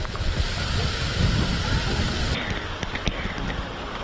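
Waterfall spray falling close by in a steady rush of water. About two and a half seconds in the rush turns duller, with scattered small sharp ticks of drops.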